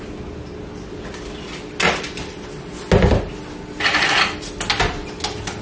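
Kitchen handling sounds: a bowl and utensils being moved and set down on the counter, a few sharp clicks and knocks with a heavier thump about three seconds in and a brief rustle just after. A steady low hum runs underneath.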